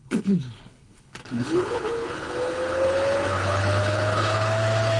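DAB Esybox Mini3 inverter water pump starting up on its first run, building pressure in the freshly plumbed water system. A click, then a motor whine that rises in pitch over about three seconds and settles into a steady tone over a low hum, getting louder as it runs up.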